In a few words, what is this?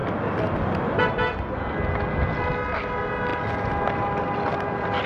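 car horn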